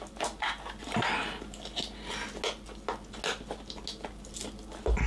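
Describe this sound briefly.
Hands handling rubber RC truck tyres on a wooden tabletop: scattered sharp clicks and short rubbing noises.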